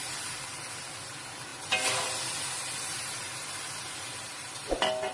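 Hot wok of stir-fried scallops and broccoli in sauce sizzling steadily as it is scooped onto a plate, with the spatula striking the wok with a short ringing clank about one and a half seconds in and again about four and a half seconds in. The sizzle fades near the end.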